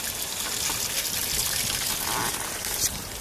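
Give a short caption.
Stormwater trickling out of a drain outfall over rocks, the discharge frothing up into white foam.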